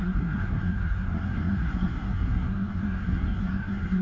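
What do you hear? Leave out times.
Ski-Doo snowmobile engine running steadily as the sled drives across snow, holding an even pitch.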